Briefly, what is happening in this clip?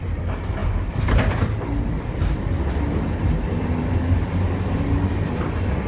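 Vintage M-24 tram heard from inside the car while running along street track: a steady low rumble of the running gear, with several sharp, irregular clicks and knocks from the wheels on the rails.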